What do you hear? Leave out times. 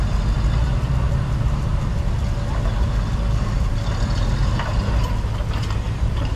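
Engine of a lifted off-road 4x4 running at low revs with a steady low rumble as it crawls slowly over a rocky dirt ledge.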